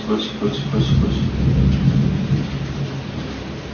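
A low rumble that swells about a second in and eases off over the next couple of seconds, with no clear pitch.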